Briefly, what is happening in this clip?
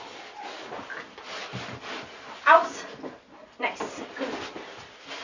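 Belgian Malinois playing tug on a fabric tug toy: scuffling, knocks and thumps of the struggle.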